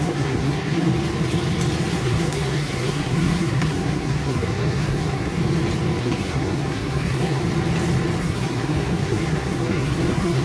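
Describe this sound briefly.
Steady hum of a kitchen range hood fan, with mushrooms and chicken sizzling in a frying pan over a gas flame. A few faint spatula scrapes against the pan.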